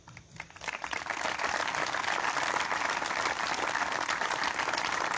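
A crowd of people clapping. It starts with a few scattered claps and swells into full, steady applause after about a second.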